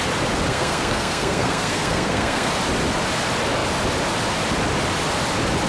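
Wind rushing over an onboard camera on a radio-controlled jet in flight: a loud, steady rushing noise. A faint whine wavers in pitch near the end.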